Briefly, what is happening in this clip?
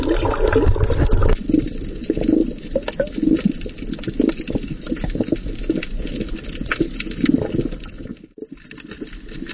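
Water moving around a microphone held underwater, a muffled wash with many small clicks and crackles.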